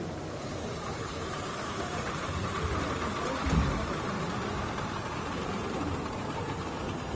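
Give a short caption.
Busy hall ambience: indistinct background chatter over a steady hiss.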